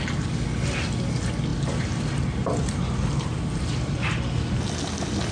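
Wooden spoon stirring thick chicken pot pie filling in a cast-iron skillet: wet sloshing with a few short scrapes against the pan, over a steady low hum.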